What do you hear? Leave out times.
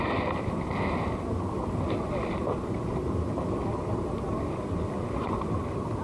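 Steady wind noise on the microphone over open sea, with a few faint short clicks.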